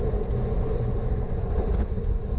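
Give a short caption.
Wind rushing over a GoPro microphone on a bicycle at race speed.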